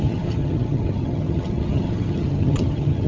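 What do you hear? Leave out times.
Steady low rumble inside a parked car.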